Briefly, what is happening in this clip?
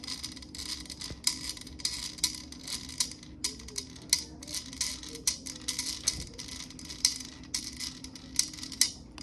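Long breath drawn through a Voldyne 4000 incentive spirometer: an airy hiss with rapid, irregular clicks and flutter as the piston rises.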